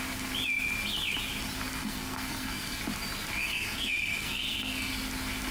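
Bird calls in a forest: two short phrases of chirping with quick rising and falling notes, about three seconds apart, over a low steady hum.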